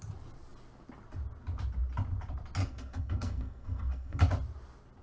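Computer keyboard being typed on: a run of quick, irregular key clicks as a short entry is typed.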